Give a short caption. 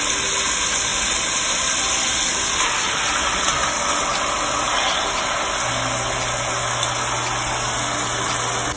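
Steady hiss of broth simmering in an enamelled cast-iron Dutch oven on the stove.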